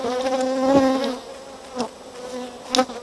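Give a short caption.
Honeybees buzzing over an open hive in spells, from a colony in a bad temper.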